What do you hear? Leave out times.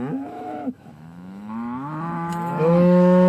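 Red Angus cattle mooing.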